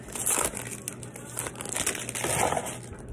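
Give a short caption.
Crinkling of a plastic-foil baseball card pack wrapper being handled, in several short bursts.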